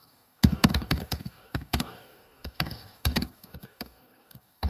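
Typing on a computer keyboard: an irregular run of key clicks, starting about half a second in.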